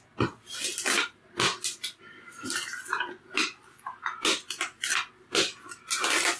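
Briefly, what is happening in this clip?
Rolling pin rolling out a thin sheet of dough on a covered tabletop: an irregular run of sharp clicks and knocks as the pin is pressed, set down and rolled, with a few longer scraping sounds as the dough sheet is moved.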